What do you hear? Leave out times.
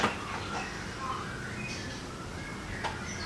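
Small birds chirping on and off in short, high calls, with a few brief clicks.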